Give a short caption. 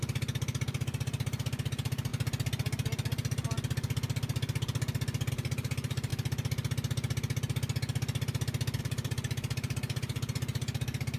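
Boat engine running steadily, a loud, fast, even chugging that holds constant throughout.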